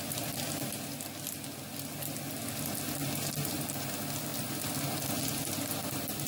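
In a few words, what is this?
frying food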